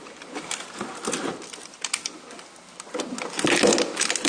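Light scattered clicks of hard plastic, then a quick, louder run of clicks near the end, as a snap-off utility knife is worked in to cut a plastic retaining clip off a car's wiring harness.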